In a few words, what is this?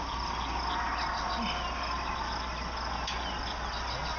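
outdoor ambience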